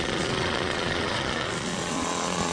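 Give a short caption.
Moki 2.10 single-cylinder glow-fuel two-stroke model aircraft engine running on a test stand during break-in. It is a loud, steady drone whose pitch shifts slightly now and then.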